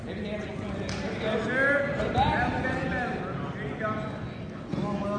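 People shouting from the sidelines in a gymnasium, loud, unclear yells in a few bursts, the loudest about one and a half to two and a half seconds in and again near the end, with the hall's echo around them.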